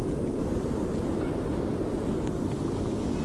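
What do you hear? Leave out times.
Wind buffeting the microphone, a steady low rumble.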